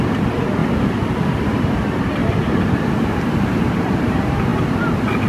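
Steady rushing roar of a waterfall, a constant low, rumbling wash of falling water that does not let up.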